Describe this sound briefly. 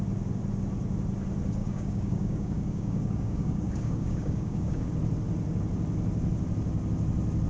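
Steady engine drone and road noise heard from inside a moving vehicle's cab at highway speed.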